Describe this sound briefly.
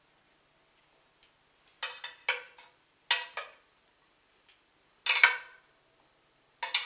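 A metal serving utensil clinking and scraping against a stainless steel sauté pan and a plate as meatballs are lifted out onto spaghetti.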